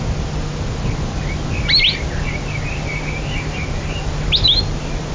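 Palila, a Hawaiian honeycreeper, calling: two short, loud whistled notes about two and a half seconds apart, with soft twittering between them.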